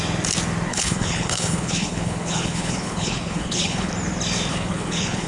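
Four sharp clicks about half a second apart, then a run of short high chirps repeating about twice a second, over a steady low hum.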